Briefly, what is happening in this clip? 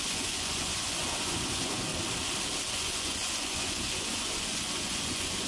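Heavy rain and a car driving on a highway: a steady, dense hiss of rain over the car, with a low road and engine rumble underneath that swells a few times.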